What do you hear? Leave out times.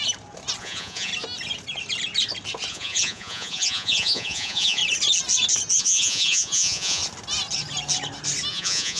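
A flock of zebra finches calling, a dense, constant chatter of short high chirps and calls, some louder than others.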